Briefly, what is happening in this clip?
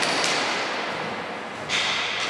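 Ball hockey play in a large hall: several sharp knocks of sticks on the ball and the ball hitting the rink boards, echoing, over a steady din.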